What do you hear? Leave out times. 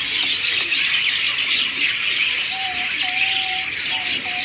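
Zebra finches in a colony chirping and calling, many short high-pitched calls overlapping without pause.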